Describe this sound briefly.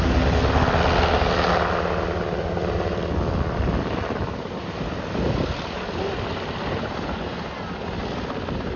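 Sikorsky UH-60 Black Hawk helicopter's twin-turbine engines and rotor lifting off and climbing away.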